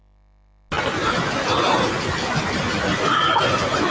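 Dead silence, then about a second in an open microphone cuts in with faint hiss and a couple of faint, indistinct murmurs.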